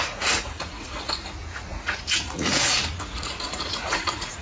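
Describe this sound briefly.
Close-up eating sounds: chewing and wet mouth sounds, with chopsticks clicking against a ceramic bowl.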